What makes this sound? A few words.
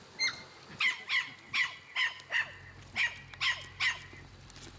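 dog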